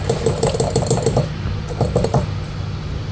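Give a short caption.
Clusters of rapid light clicking and tapping, like typing, over a steady low hum.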